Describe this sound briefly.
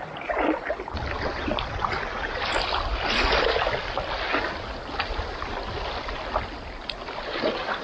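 A person wading through shallow water.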